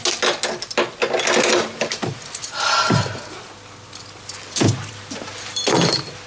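Keys jangling and clicking in an irregular clatter, with louder knocks about one and a half, four and a half and five and a half seconds in.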